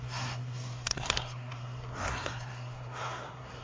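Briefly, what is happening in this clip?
A person panting hard, quick gasping breaths close to the microphone, out of breath after hard exertion, over a steady low hum.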